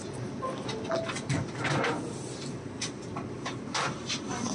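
A few short, sharp knocks and clicks in a quiet room, the loudest about one and a half, two and four seconds in.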